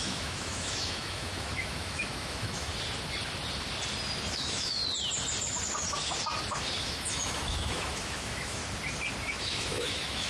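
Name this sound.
bird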